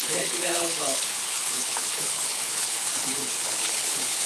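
Ground meat, hotdog slices and vegetables sizzling in oil in a wok, a loud hiss that drops suddenly about a quarter second in to a softer, steady sizzle.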